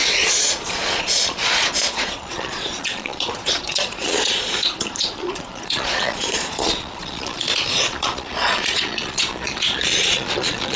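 Spoons and forks clicking and scraping against soup bowls, with slurping of hot broth and chewing of dumplings; many short clicks throughout.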